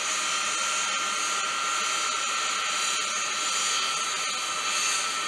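Boeing C-17 Globemaster III jet transport flying past, its four Pratt & Whitney F117 turbofans making a steady high whine over an even rushing noise, with little low rumble.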